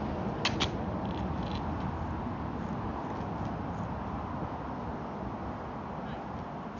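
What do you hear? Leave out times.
Skateboard wheels rolling over rough asphalt, a steady rumble.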